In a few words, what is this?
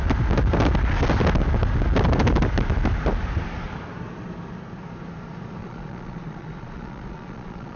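car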